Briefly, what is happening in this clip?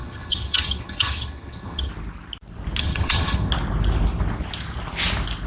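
Split firewood burning in an open campfire, crackling with irregular sharp pops over a low rush of flame.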